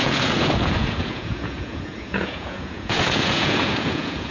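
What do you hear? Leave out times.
Aerial fireworks bursting.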